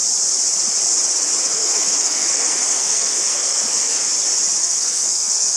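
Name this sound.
insects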